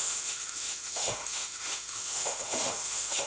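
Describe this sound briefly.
Wooden spoon stirring and scraping semolina being dry-roasted in an aluminium kadai: repeated scrapes and light knocks against the pan over a steady hiss.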